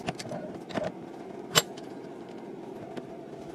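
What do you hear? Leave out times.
Metal hand tools and pump parts clinking and knocking against the diesel injection pump and the bench vise during disassembly: a dozen or so short, sharp clicks scattered over a steady low hum.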